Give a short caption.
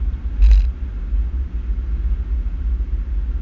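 Steady low rumble of a car driving at highway speed, heard from inside the cabin through a dashboard-mounted camera: road, tyre and engine noise.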